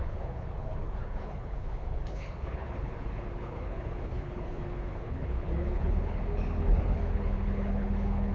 Ascolto il tuo cuore, città, I listen to your heart, city. Several chapters **SCROLL DOWN FOR ALL RECORDINGS** - Round one pm with the sun but not much dog in the time of COVID19 Soundscape
"Round one pm with the sun but not much dog in the time of COVID19" Soundscape
Chapter XXXIX of Ascolto il tuo cuore, città. I listen to your heart, city
Friday April 10th 2020. Fixed position on an internal terrace at San Salvario district Turin, Thirty one days after emergency disposition due to the epidemic of COVID19.
Start at 1:15 p.m. end at 2:15 p.m. duration of recording 1h 00’00”.